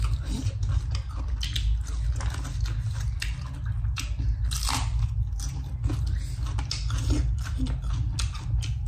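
Close-up eating sounds of crispy Korean fried chicken: repeated crunching bites and chewing, with one sharp crunch about halfway through.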